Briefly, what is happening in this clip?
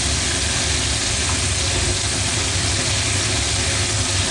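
Oil sizzling steadily as coated pieces of meat deep-fry in a frying pan, turned now and then with chopsticks. A low steady hum runs underneath.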